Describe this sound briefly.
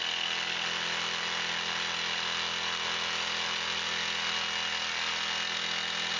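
Electric jigsaw running steadily while cutting through an oak board, a constant high whine over the motor hum and the rasp of the blade.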